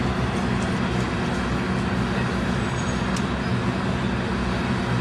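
Steady low mechanical hum and rumble of outdoor background noise, like distant traffic or machinery, with one short sharp tick about three seconds in.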